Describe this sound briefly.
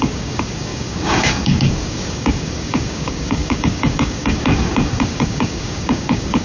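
Apple Pencil tip tapping on an iPad's glass screen during short shading strokes.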